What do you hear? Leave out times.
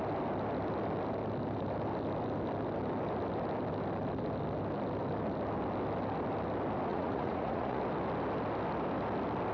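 Six-cylinder Walter Minor engine of a Zlin Z-326 Trener Master running steadily in flight, with its propeller turning. Heavy wind rushes over the microphone and largely masks the engine note.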